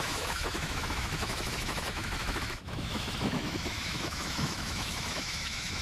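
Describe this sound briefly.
High-pressure water jet from a pressure-washer lance hissing steadily as it sprays the truck cab, water spattering on the panels.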